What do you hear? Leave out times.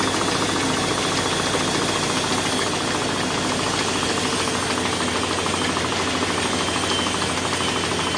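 Large vertical band saw running and ripping a wooden plank lengthwise.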